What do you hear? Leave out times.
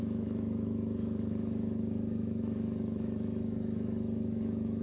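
A steady low mechanical hum of several held pitches, like a motor running without change.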